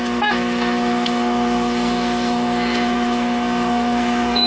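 A steady electrical hum with several pitches held together, like a household appliance running. Near the end a quick run of short, high beeps begins.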